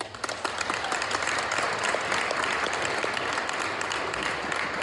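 Audience applause: many people clapping at once, starting suddenly and easing off slightly near the end.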